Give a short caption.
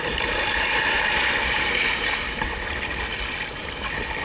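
Sea water splashing and lapping around a plastic sit-on-top kayak as the paddle blades dip in stroke after stroke, over a steady rush of wind and water.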